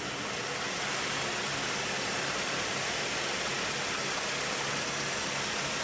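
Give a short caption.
Tractor engine and red currant harvester machinery running together: a steady engine drone under a dense mechanical rattle and hiss, with a faint high whine that comes and goes.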